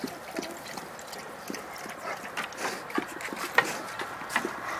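A dog close to the microphone making small irregular clicks and smacks, a few a second, with one sharper click near the middle.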